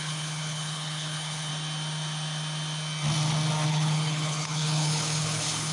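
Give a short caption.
Spindle motor of a CNC2418 router running with a steady hum while a 0.8 mm corn-cob end mill mills a copper-clad PCB blank.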